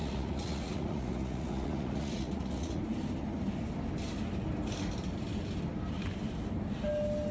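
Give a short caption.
Tyne and Wear Metro train running, heard from inside the carriage as a steady rumble of wheels and motors.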